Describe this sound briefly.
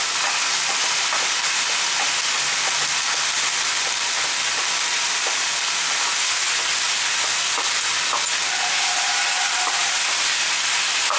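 Star fruit slices sizzling in oil in a non-stick frying pan, stirred with a wooden spatula that scrapes and taps against the pan now and then.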